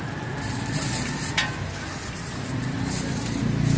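Burger buns sizzling on a large flat griddle as they are pressed down to toast, with one sharp click about one and a half seconds in. A low engine rumble swells near the end and becomes the loudest sound.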